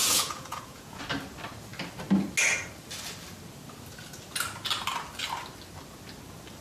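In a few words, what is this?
dog handling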